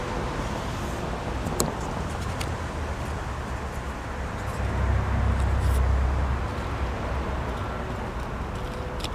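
Wind buffeting the microphone: a steady rush with a low rumble that swells about four and a half seconds in. A couple of light clicks come as the vinyl decal and its transfer tape are handled.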